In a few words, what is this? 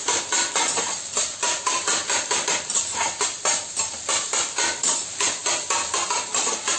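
spatula and pan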